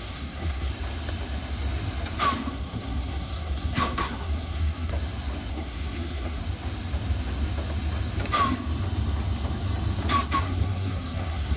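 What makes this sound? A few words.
steam locomotive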